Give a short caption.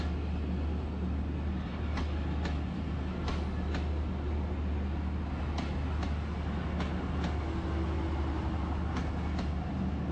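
Broad-gauge express train coaches rolling past close by, with a steady rumble and wheels clacking over rail joints, mostly in quick pairs.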